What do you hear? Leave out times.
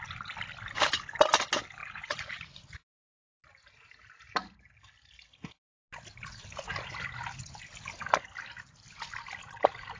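Water sloshing and trickling as pork ribs are washed by hand in a metal wok and left to drain.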